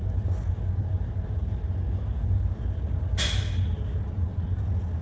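Steady low rumble of a ferry's engines and machinery heard inside the ship, with a short hiss about three seconds in.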